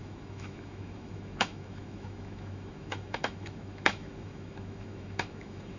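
Sparse sharp clicks and taps of a plastic puzzle box being handled and its lid shut, about six in all, three in quick succession about three seconds in and the loudest just after.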